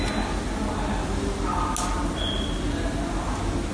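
Low steady electrical hum and room noise, with one faint click about halfway through. Right at the end the fingerprint padlock's buzzer gives a short high beep as it reads a finger.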